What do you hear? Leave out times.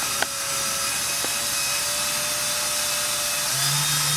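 Cordless drill with a small pilot bit boring a pilot hole into an accordion's body, running on a nearly flat battery.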